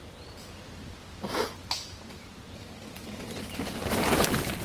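A mountain bike coming down a dirt trail: a noisy rush of tyres on dirt that grows louder over the last two seconds as it nears. Two short rustles come about one and a half seconds in, with a faint bird chirp near the start.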